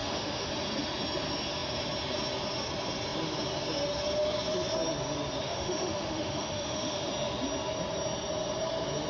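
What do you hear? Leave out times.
Model railroad freight train of refrigerator cars rolling past: a steady rolling noise of wheels on the track, with a thin steady whine over it.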